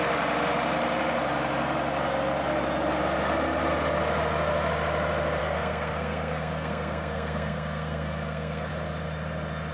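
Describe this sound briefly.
International 966 tractor's six-cylinder engine running steadily under load as it pulls a planter through the field.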